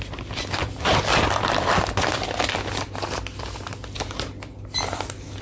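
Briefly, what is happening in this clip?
Crinkling and rustling of a preprinted cross-stitch kit's fabric being handled and turned over, with scattered light clicks.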